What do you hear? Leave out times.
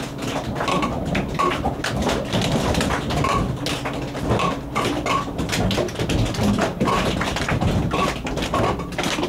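Irregular light clicks and taps of hands working with lab equipment and plastic containers at a bench.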